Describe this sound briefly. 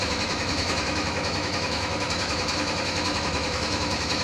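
Thermocol plate making machine running, a steady mechanical hum and whine made of several held tones.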